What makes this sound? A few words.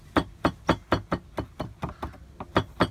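knife chopping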